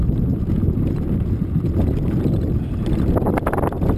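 Wind buffeting the microphone of an action camera moving fast along a rough dirt trail, a steady loud rumble mixed with jolts from the ground. A quick cluster of sharp rattling clicks comes near the end.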